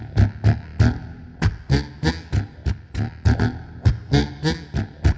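Hohner Bass 78 extended bass harmonica played as a rhythmic one-chord jam. Short, punchy low notes with breathy chopped attacks, about three a second.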